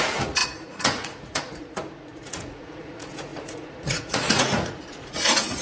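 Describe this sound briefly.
A hand tool scraping and tapping on steel plates on a steel table.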